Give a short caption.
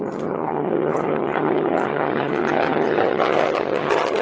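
Military jet aircraft flying past.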